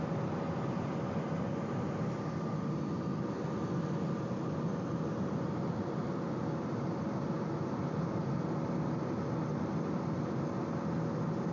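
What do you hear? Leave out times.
Steady jet engine and airflow noise inside an airliner cabin, the turbofans at climb power. A few steady engine tones run under the noise.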